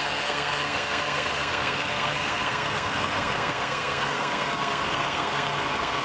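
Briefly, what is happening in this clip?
Remote-control blimp's propeller motors running close by, a steady whine of several tones.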